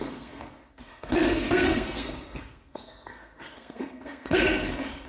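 Gloved jabs landing on a hanging Adidas heavy punching bag: about six hits, one near the start, a run of three a little over half a second in, and a pair near the end, each a sharp smack that rings out briefly.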